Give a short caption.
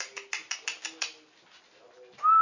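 A person whistling and smacking their lips to call puppies: a short falling cry, a brief steady whistle, two quick runs of sharp smacking clicks.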